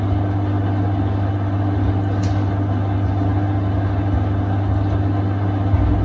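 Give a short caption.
Miele W4449 front-loading washing machine running its wash, the drum tumbling the load through water with a steady motor hum.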